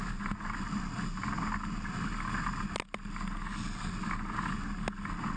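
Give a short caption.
Steady rumbling noise of a mountain bike being ridden through heavy rain, as picked up inside a wet action-camera housing mounted on the bike, with frequent sharp ticks of water and grit striking the housing.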